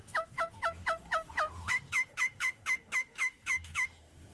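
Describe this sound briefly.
Javan myna calling.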